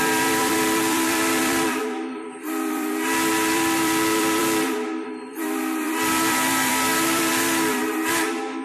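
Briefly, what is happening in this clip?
Steam whistle of Great Smoky Mountains Railroad No. 1702, a 1942 Baldwin-built S160-class 2-8-0 steam locomotive, blowing five long, loud blasts with short breaks between them. Several notes sound together in each blast.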